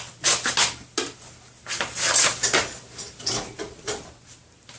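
Footsteps on a tile kitchen floor: about a dozen soft, irregular taps and scuffs.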